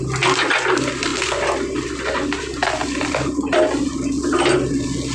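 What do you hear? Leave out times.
Sany hydraulic excavator's diesel engine running steadily as its bucket works through flooded ground and brush: water splashing and pouring, with repeated sharp knocks and cracks of branches and debris.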